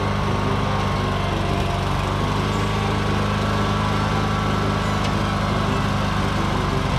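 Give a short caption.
Yard Machines 17.5-horsepower riding lawn mower's twin-cylinder engine running steadily as the mower is driven slowly across a trailer deck.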